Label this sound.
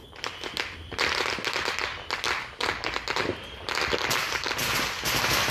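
firecrackers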